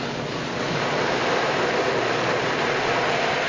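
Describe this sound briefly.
Commercial coffee roaster running after a roast: its cooling-tray fan blowing steadily while the stirring arms sweep freshly roasted beans around the tray.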